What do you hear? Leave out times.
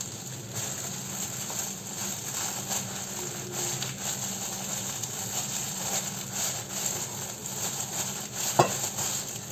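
Plastic-gloved hands handling sushi filling and rolling it in a bamboo mat: soft rustling and crinkling of the gloves with light clicks and taps from the mat.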